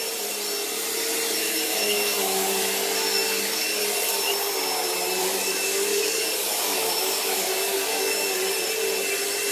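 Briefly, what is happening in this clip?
Hoover Elite Rewind upright vacuum cleaner running steadily with a motor whine, its pitch dipping briefly now and then as it is worked over the floor.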